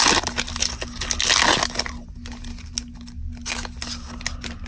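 A Topps baseball card pack's wrapper being torn open, two loud rips in the first two seconds, then fainter crinkling as the stack of cards is slid out.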